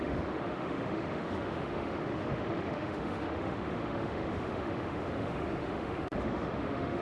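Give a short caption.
Steady rushing noise of surf breaking, with wind rumbling on the microphone.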